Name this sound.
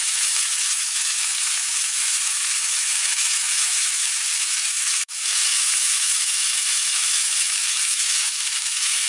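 frying meat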